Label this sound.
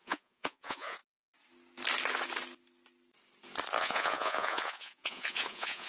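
car tyre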